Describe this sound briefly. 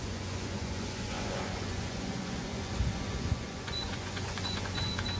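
Canon iR3225-series copier running with a steady fan-and-motor hum while it finishes installing toner.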